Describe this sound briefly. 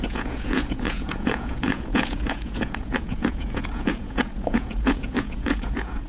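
Close-miked mouth chewing a dry, crumbly white block: a dense, rapid run of crunching and crackling.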